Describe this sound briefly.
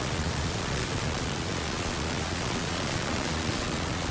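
Waterfall pouring down a narrow rock gorge: a loud, steady rush of falling water.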